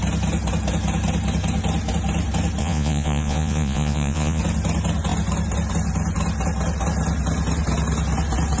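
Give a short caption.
Harley-Davidson Softail Breakout's Milwaukee-Eight V-twin engine idling steadily through its exhaust.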